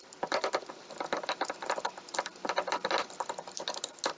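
A fork clicking and scraping quickly and irregularly against a glass bowl while it mashes boiled egg and chopped onion into tartar sauce, sped up. The sound is faint.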